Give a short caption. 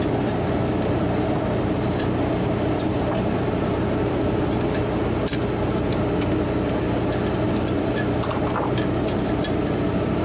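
Steady drone of a running refrigeration condensing unit, its fan and compressor holding one even pitch. Scattered light metallic clicks from a screwdriver working the relay and overload off a compressor's terminals.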